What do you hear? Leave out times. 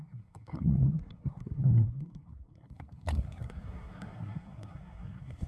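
Water heard through a camera held under the surface of a swimming pool.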